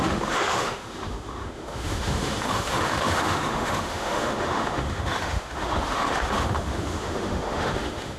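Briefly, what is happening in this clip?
Skis sliding and carving on snow, with a rushing swoosh of the edges in each turn, several times over, and wind rushing over the microphone.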